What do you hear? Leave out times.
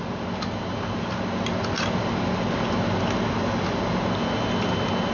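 Scattered light clicks and snaps of plastic push-pin fasteners on a stock CPU heatsink being forced through a motherboard's mounting holes and locked in, over a steady background hum.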